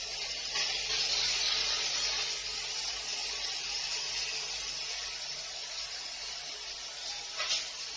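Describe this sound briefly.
Automatic flip-top cap closing machine running: a steady low hum from the vibratory bowl feeder and belt drive under a continuous rattling hiss of plastic caps moving through the machine.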